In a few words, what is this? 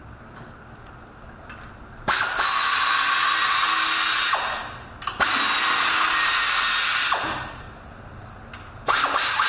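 power tool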